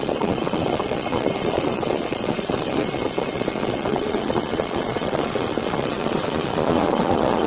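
Fiber laser marking machine running while raster-engraving a photo into a coated metal plate: a steady noisy hum with a fine crackle, getting louder about six and a half seconds in.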